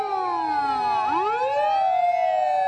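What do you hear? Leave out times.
Sirens of several Japanese fire and rescue vehicles on emergency runs, wailing up and down and overlapping one another.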